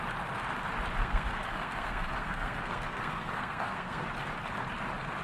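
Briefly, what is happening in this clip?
A large assembly of delegates applauding, greeting the adoption of a resolution. The applause starts strong and slowly fades away over the whole stretch.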